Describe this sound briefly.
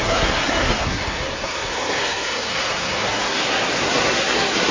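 Water rushing and splashing around a rider carried along a water-park wild-river current, heard from a camera at the water's surface.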